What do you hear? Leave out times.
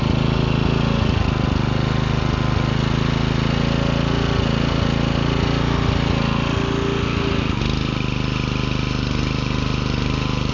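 Small gas-powered garden tiller running steadily while its tines dig through soil, the engine note shifting a few times as the load changes.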